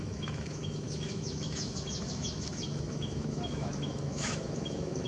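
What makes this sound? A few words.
bird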